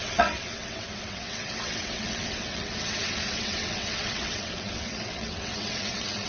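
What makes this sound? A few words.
frying chicken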